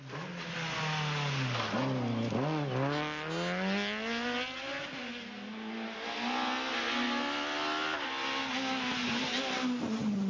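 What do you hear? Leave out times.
Peugeot 206 rally car's four-cylinder engine driven hard on a stage, its pitch rising and falling repeatedly as it accelerates, changes gear and lifts for corners.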